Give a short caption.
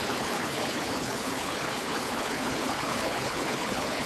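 Shallow rocky creek running over stones.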